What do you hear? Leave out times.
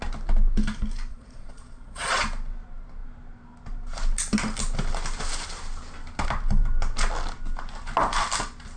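Hockey card packs being torn open by hand, their wrappers crinkling in a run of short rips, after a few light knocks and rustles as packs are picked up.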